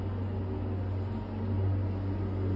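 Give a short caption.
Otis hydraulic elevator's power unit humming steadily as the car travels, heard from inside the car.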